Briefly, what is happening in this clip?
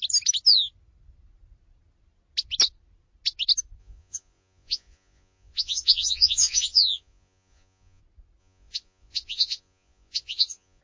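European goldfinch singing: short bursts of rapid, high twittering with pauses between.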